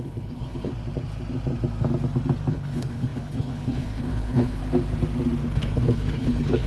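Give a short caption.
Toyota pickup's engine running steadily at low speed as the truck crawls over a rough dirt trail, growing louder as it comes close.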